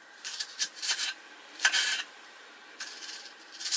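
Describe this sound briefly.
A kitchen knife chopping an onion on a plastic cutting board: irregular taps and scrapes of the blade against the board.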